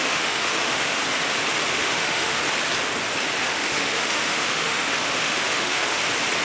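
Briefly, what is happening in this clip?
A small mountain creek splashing steadily down a short rocky cascade.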